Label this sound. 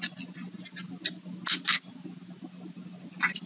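switch button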